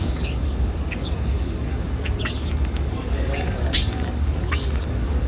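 European starling singing: a loose string of clicks and high whistles, several of them quick downward-sweeping notes, over a steady low rumble.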